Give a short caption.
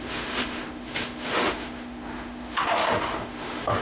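Irregular knocks, thuds and rustles of camping gear in stuff sacks being handled and set onto wooden shelves.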